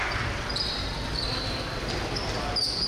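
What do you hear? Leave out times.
Basketball game in a gym: a ball bouncing on the court, repeated short high squeaks, and crowd voices in an echoing hall.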